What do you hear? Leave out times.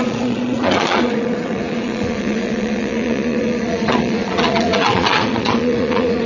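JCB 3DX backhoe loader's diesel engine running steadily under digging load, its drone dipping slightly now and then, with clunks and knocks of the bucket and arm working the soil.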